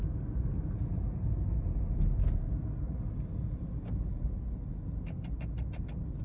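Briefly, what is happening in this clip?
Steady low rumble of a car on the move, heard from inside its cabin.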